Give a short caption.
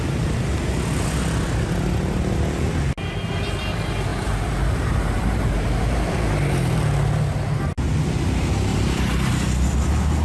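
City street traffic: cars, SUVs and motorbikes passing with steady engine rumble and tyre noise.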